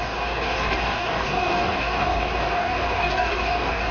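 A loaded metal wheelbarrow rolls and is tipped out, its load of charcoal briquettes sliding and clattering onto the ground in a steady rattling rumble, with a steady high whine running through it.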